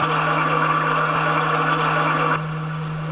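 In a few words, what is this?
electronic toilet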